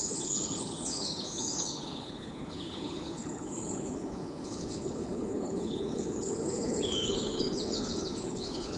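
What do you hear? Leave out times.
Many small birds chirping over a steady low rush of outdoor background noise.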